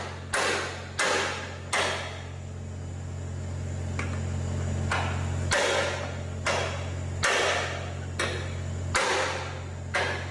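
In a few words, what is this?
hammer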